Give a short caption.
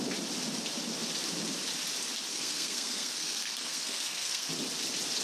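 Heavy rain pouring steadily in a thunderstorm.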